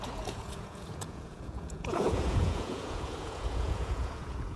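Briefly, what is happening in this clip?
Small sea waves breaking and washing up a sandy shore.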